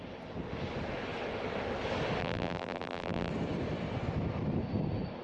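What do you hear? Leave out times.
Diesel-hauled passenger train passing, the locomotive's engine running under a steady hiss of the train on the track.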